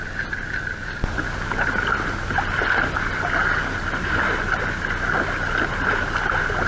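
Sea kayak being paddled: a double-bladed paddle dipping and splashing in the water, with water sloshing at the plastic hull, from about a second in. A single knock just before the paddling starts, and a steady high-pitched hum throughout.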